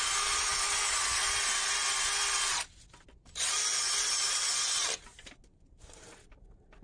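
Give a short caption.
DeWalt cordless drill spinning a cleaning attachment against a rusty wheel hub face, cleaning the rotor mounting surface down to bare metal. It runs in about seven stretches with short pauses between, a steady motor whine each time.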